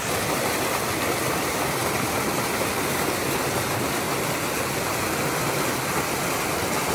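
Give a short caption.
Rocky mountain creek rushing and splashing over boulders: a steady, loud rush of white water.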